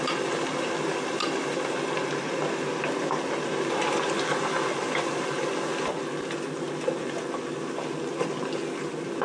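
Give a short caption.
Chopped onions and tomato paste frying in oil in an enamelled pot, a steady sizzle, while a wooden spoon stirs them, knocking against the pot a few times.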